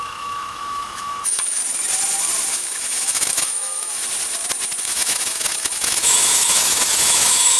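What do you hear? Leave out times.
Wood lathe spinning a resin-and-acorn-cap piece while a sanding stick loaded with abrasive paste is worked against it.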